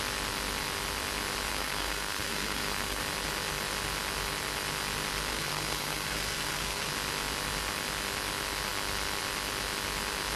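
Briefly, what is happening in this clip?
Steady electrical hum with a buzzy overtone and an even hiss. It does not change, and no voice or other event is heard.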